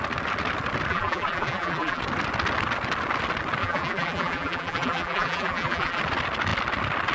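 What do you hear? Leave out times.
Outboard-powered speedboat running at speed on open water, with wind buffeting the microphone over the rush of water and the engine.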